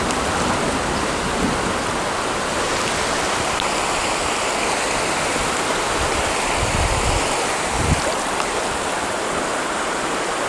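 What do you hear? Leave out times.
Shallow rocky river running steadily, with sloshing as a man wades through the water.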